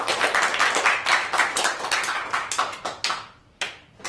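A small audience of about eight people applauding with dense, quick hand claps that thin out about three seconds in, leaving a few last single claps.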